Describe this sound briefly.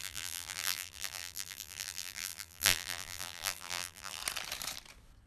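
A Panini Excalibur trading-card pack's wrapper being torn open and crinkled by hand.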